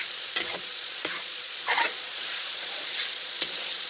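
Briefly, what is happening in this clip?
Meat and vegetables sizzling steadily in a large plow-disc paella pan, while a utensil scrapes and taps the pan bottom in irregular clicks, stirring and loosening the browned bits stuck to the base.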